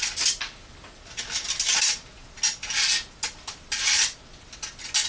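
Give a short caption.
Small metal hand tools clinking and rattling against a plastic tool case as they are handled and fitted back in, with a few sharper clicks.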